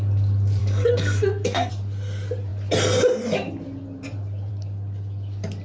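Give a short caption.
A woman coughing and clearing her throat over a washbasin while rinsing blood from her mouth after a nose and mouth bleed.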